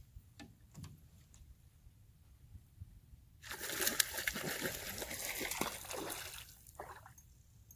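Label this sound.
fish splashing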